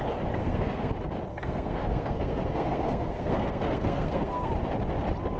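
Strong wind buffeting the microphone of a camera mounted aboard a J/24 racing keelboat under sail, a loud steady rumble, with water rushing past the hull through choppy waves.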